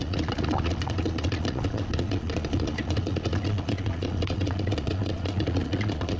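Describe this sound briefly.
Eggs boiling in a pot of water: a dense, even stream of quick bubbling ticks and pops, over a low steady hum.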